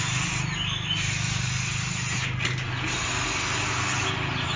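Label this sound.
spray can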